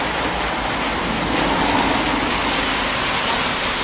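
Steady hiss of traffic on a wet, slushy street, swelling a little around the middle.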